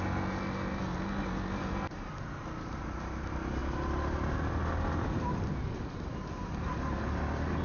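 Yamaha MT-15's 155 cc single-cylinder engine running as the bike rides along at low speed. Its note changes abruptly about two seconds in, climbs slowly, and drops back a little after five seconds as the throttle is eased.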